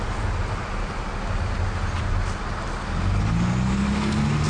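Motor vehicle engine running, a low rumble; about three seconds in, a louder engine note rises in pitch and then holds steady.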